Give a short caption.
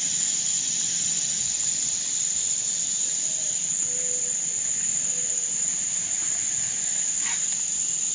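Steady, high-pitched drone of insects calling without pause, with a few faint short low notes now and then.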